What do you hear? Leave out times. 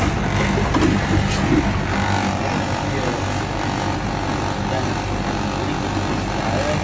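Bosch Classixx WTL6003GB condenser tumble dryer running: a steady motor and drum hum with scattered light clicks.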